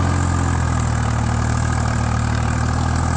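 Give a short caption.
Swaraj 843 XM 4x4 tractor's three-cylinder diesel engine working under load as the clutch is let out and it pulls a harrow through heavy soil; its note holds steady, showing no drop in revs.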